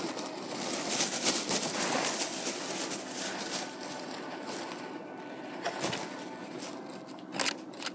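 Close-miked eating and food-wrapper handling: dense crinkling and crackling, thickest in the first three seconds, thinning out, with a couple of sharper clicks near the end.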